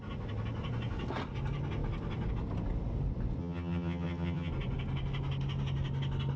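A dog panting fast and steadily close by, over the steady low hum of a truck's engine and road noise inside the moving cab.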